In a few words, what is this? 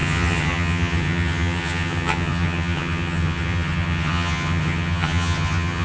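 engine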